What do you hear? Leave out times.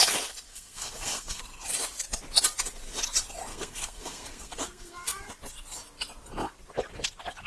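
A person biting and chewing crusty baked buns, the crisp crust crunching and crackling throughout.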